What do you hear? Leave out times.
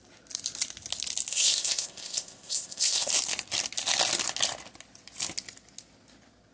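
Foil Pokémon booster pack wrapper crinkling and being torn open by hand, in two rustling bursts.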